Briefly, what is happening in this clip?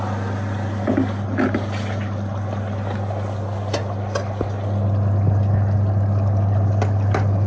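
Chicken curry simmering in a steel pot over a gas burner, a steady low hum and hiss, with a few sharp clinks of a metal ladle against the pot.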